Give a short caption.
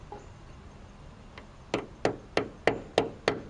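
A screwdriver tip jabbing repeatedly at the rusty steel floor of a 1990 Ford Econoline van's step, probing for metal weakened by rust.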